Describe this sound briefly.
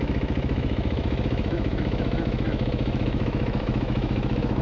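Yamaha WR450F's single-cylinder four-stroke engine running steadily at low revs.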